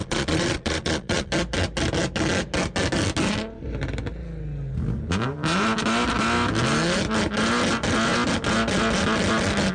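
Honda Civic Si's four-cylinder engine revved onto a two-step launch limiter, holding on the limit with a rapid string of pops and bangs, several a second, for about three seconds. It drops back briefly, then is revved up again and held on the limiter, crackling.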